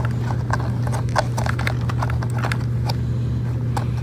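Fingers handling thin wires and a small plastic plug connector: irregular light clicks and ticks, one sharper click about one and a half seconds in, over a steady low hum.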